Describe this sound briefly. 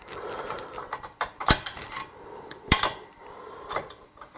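Steel wrench clinking against the nuts and body of a metal drill-sharpening jig as its M10 pivot bolt's lock nuts are tightened.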